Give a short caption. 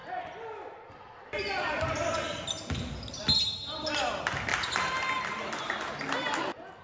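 Basketball game sounds in a school gym: a ball bouncing on the hardwood court among echoing, indistinct voices of players and spectators. The sound changes abruptly a few times as clips from different games are spliced together.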